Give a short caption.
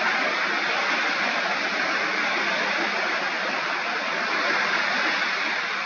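Ocean surf breaking and washing up a sandy beach.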